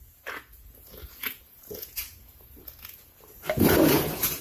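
A person gulping soda from a can, a string of faint swallows about every half second, then a loud burp near the end.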